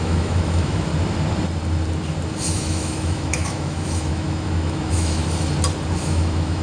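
A spoon stirring water and sliced onions in a metal karahi, scraping with a hiss from about two and a half seconds in, with two sharp clinks of the spoon against the pan. Under it a gas burner runs with a steady low rumble.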